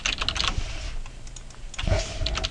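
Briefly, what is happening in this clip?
Typing on a computer keyboard in quick runs of key clicks, broken by short pauses.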